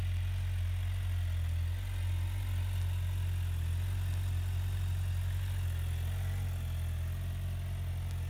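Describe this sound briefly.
2014 Suzuki GSX-R750's 750 cc inline-four engine idling steadily.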